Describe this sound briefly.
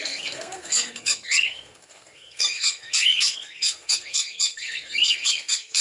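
A flock of caged small parrots chattering.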